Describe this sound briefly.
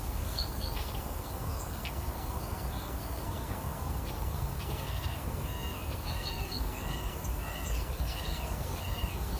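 Forest songbirds singing: rapid high trills through the first two thirds.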